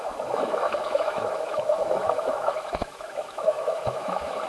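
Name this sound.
water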